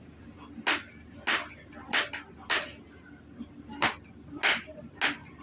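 Knife chopping melon into cubes on a cutting board: about eight sharp knocks of the blade striking the board, roughly every half second, with a short pause a little before the middle.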